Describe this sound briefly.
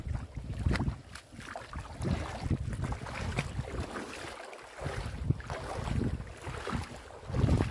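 Gusty wind buffeting the microphone in uneven swells, over the rush of river water.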